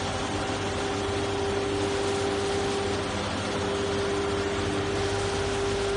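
GAOBAO WZFQ-1600A high-speed paper slitting machine running, with paper web feeding through its rollers: a steady mechanical rushing hum with one constant whining tone over it.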